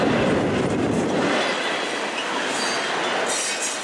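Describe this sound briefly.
Double-stack intermodal container well cars rolling past close by: a steady clatter and rumble of steel wheels on rail, with clicks from the rail joints.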